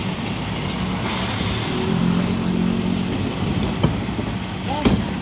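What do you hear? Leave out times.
Diesel engine of a Mercedes-Benz Econic refuse truck with a Geesink body running steadily.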